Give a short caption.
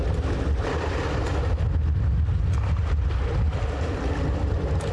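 Boat engine running with a steady low hum, and wind buffeting the microphone.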